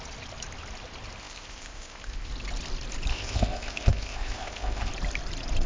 Soundscapes > Nature
snowmelt rapid
Rapid Snowmelt on Mt. Rainier, June of 2021. The recorder was placed in a little shielded gully area. Recorded with Sony pcm-d100.
snowmelt, mountain, snow, water, river, brook, melt, stream